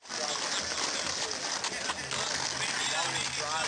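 Skateboard wheels rolling over rough concrete pavement, a steady rough rumble with scattered clicks, with people talking faintly in the background.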